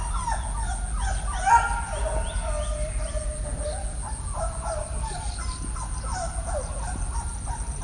Sound effects > Animals
Chó Con Quậy 2 - Baby Dog 2
Baby dog complain. Record use iPhone 7 Plus smart phone 2025.11.02 06:44
baby, dog, pero, small